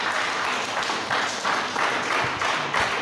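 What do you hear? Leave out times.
Audience applauding: many hands clapping, steady throughout.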